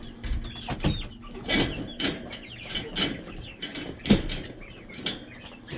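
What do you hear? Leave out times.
Chickens making many short, falling, high-pitched calls over and over, with sharp taps and rustling among them.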